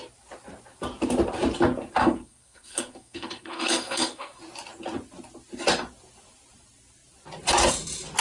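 Plywood pieces and tools being handled on a plywood workbench deck: scattered light knocks and scrapes, then two short, loud bursts of noise near the end.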